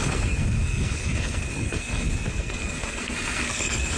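Mountain bike rolling fast down a dirt trail, heard from a camera mounted on the rider: wind buffeting the microphone and tyres rumbling over the ground, with frequent clicks and rattles from the bike over rough spots. A thin, steady high buzz runs underneath.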